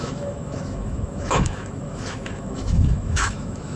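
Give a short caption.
Irregular handling noise: cloth rustling and scuffing on a concrete floor, with scattered low thumps and a few sharp clicks.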